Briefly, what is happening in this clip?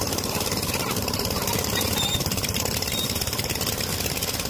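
Engine-driven concrete mixer running steadily with a dense mechanical rattle.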